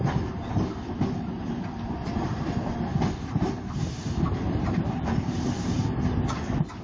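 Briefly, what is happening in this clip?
Mumbai suburban local electric train running along the track, heard from its open doorway: a steady rumble with irregular sharp clacks of the wheels over the rails.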